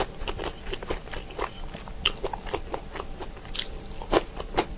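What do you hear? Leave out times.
Close-miked chewing and crunching of mouthfuls of egg fried rice and raw vegetable strips, with many small crackles and occasional clicks of a metal spoon and chopsticks.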